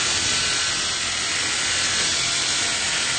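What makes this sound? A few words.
circular saw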